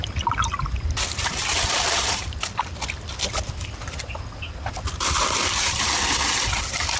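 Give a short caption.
Dry leaves and twigs rustling and crackling, with water splashing and trickling in a shallow stream, as leafy branches are pushed down over a bamboo fish trap.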